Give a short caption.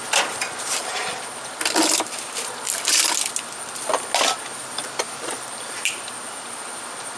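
Handfuls of mixed vegetables and noodles thrown at a plastic mop bucket, clattering into it and scattering over the concrete in about ten separate sudden bursts.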